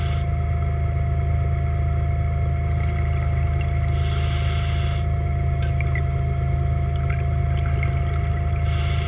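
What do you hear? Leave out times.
Seacraft underwater scooter's electric motor running at steady speed underwater, a constant hum.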